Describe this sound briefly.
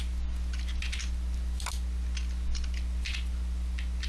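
Computer keyboard keys tapped irregularly, a scattered series of short clicks, over a steady low electrical hum.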